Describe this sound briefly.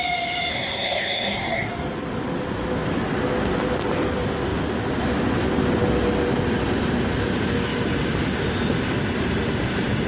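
Freight locomotive sounding its horn in two blasts.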